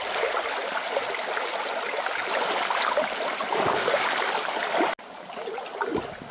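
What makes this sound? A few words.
stream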